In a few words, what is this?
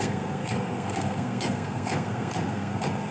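knife chopping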